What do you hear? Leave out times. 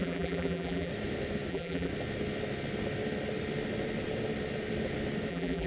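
Snowmobile engine running at a steady cruising speed: a loud drone with a higher whine above it, its pitch barely changing.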